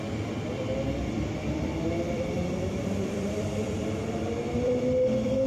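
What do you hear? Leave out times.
Queensland Rail electric multiple-unit train pulling out along the platform.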